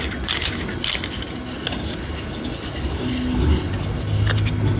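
3D-printed plastic parts clicking and rubbing against each other as they are handled and fitted together, with a few sharp clicks in the first second or so, then faint handling.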